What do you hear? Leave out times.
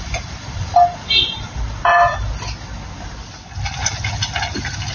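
A steel ladle stirring and scraping thick tomato-onion masala in an aluminium pan, with a few knocks against the pan.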